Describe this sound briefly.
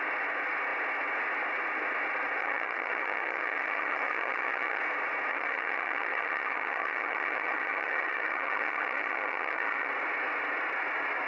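Icom IC-R8500 shortwave receiver in upper-sideband mode putting out a steady hiss of band static, with no signal on the channel.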